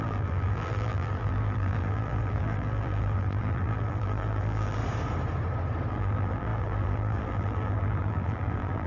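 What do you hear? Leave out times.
A small launch boat's engine running with a steady low drone.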